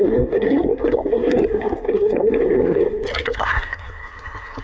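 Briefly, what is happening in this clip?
Stream water gurgling and sloshing, heard muffled through a camera held underwater in a shallow river, coming in uneven surges.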